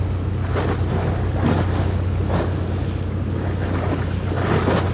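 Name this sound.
boat engine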